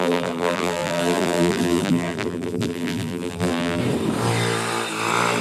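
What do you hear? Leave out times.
Esse Factory pit bike's small single-cylinder engine revving hard as it is ridden.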